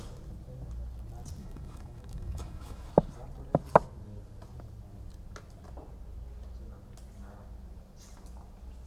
Nova Gorica, Slovenija, Bevkova Knjižnica - Brskanje Po Policah
Nova Gorica, Slovenia, 8 June 2017, ~16:00